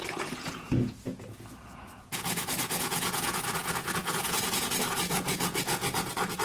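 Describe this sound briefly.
A nylon brush wet with isopropyl alcohol scrubbing a circuit board in rapid back-and-forth strokes, cleaning off flux residue.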